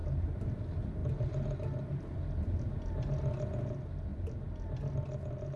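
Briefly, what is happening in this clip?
Lagoon 400 catamaran's diesel engines running steadily under power, a low hum, as the boat is held alongside a pontoon.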